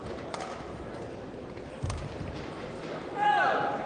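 A short, high squeal of a court shoe on the badminton court mat near the end, its pitch bending down, over a faint murmur in the hall. Two soft knocks come earlier.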